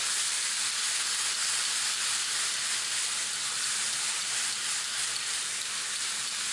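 Bell pepper strips, capers and red wine vinegar sizzling in a hot frying pan: a steady hiss with faint crackles as the vinegar reduces.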